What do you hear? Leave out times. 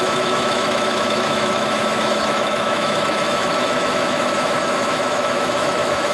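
Metal lathe running with a chainsaw cylinder spinning in its chuck while the tool cuts the cylinder's base flange, the cut chattering and vibrating.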